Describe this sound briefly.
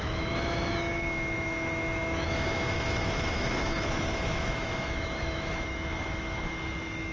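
Electric motor and propeller of a Multiplex FunCub RC model plane whining steadily as heard aboard the plane, with repeated rushes of wind noise.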